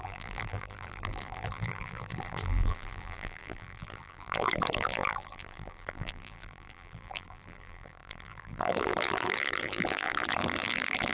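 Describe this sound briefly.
Sea water gurgling and sloshing around a camera held just below the surface, sounding muffled.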